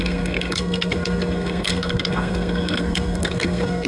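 Scattered light clicks and taps of a screwdriver and small machine screws being handled while a metal base panel is unscrewed, over a steady low hum.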